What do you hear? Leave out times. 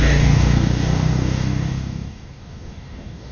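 A motor vehicle's engine passing close by.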